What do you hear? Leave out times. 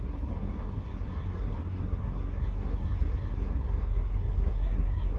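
Low, steady rumble of heavy diesel engines at a ferry port.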